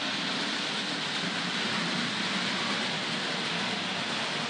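Hornby Dublo A4 Pacific model locomotive with its horseshoe-magnet motor, hauling tinplate coaches around the track: a steady, even whirring rumble of motor and wheels on rail.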